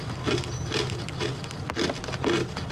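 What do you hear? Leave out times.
A person biting and chewing hard clear ice.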